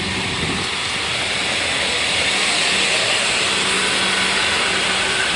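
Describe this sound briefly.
Steady hiss of a stopped passenger train's air and ventilation systems along an underground station platform, with a few faint steady hum tones beneath it.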